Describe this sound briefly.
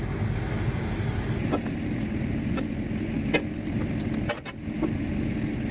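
An engine running steadily, a low hum with a steady drone, with about ten sharp metallic clinks and knocks scattered through it from tools and chain being worked on heavy steel.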